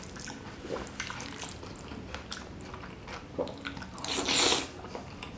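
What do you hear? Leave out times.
Close-miked wet eating sounds of a person chewing and smacking on spicy chicken noodles (mie ayam).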